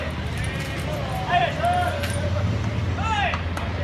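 Baseball players calling out across the field during infield and outfield practice: drawn-out shouts that rise and fall in pitch, with no clear words. A few sharp knocks are mixed in, over a steady low rumble.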